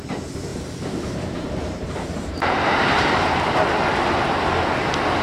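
Kintetsu electric train running noise heard from inside the car as it gathers speed out of a station: low rumble with a few wheel clacks over rail joints and points. About two seconds in, a loud steady rushing noise suddenly sets in.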